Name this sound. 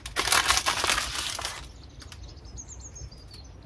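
seed packet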